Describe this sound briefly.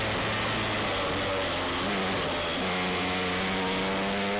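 KTM 125 EXC two-stroke single-cylinder dirt-bike engine revving hard under acceleration.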